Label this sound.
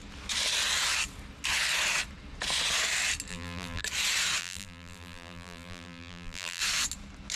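trowel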